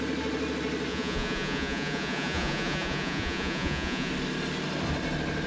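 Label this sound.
boat engine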